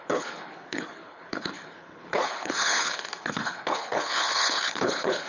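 Aerial fireworks bursting overhead: about ten sharp bangs in an uneven string, some in quick pairs, with a crackling hiss of burning stars between them in the middle.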